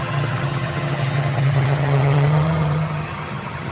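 Ferrari F12 Berlinetta's V12 engine running with a steady low drone as the car pulls away slowly. The pitch rises a little about two and a half seconds in, then the sound fades as the car moves off.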